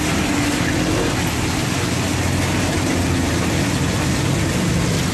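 Water from an aquarium's tall waterfall feature running down a moss-covered wall and splashing into the tank, a steady rushing noise.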